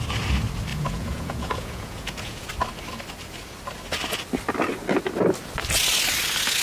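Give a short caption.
A detailing brush scrubbing wet, foamed iron fallout remover over the face of an alloy wheel, agitating it to lift brake dust.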